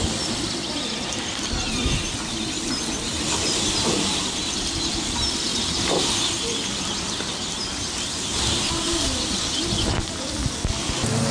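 Outdoor ambience with birds chirping, broken by a few short, sharp clicks.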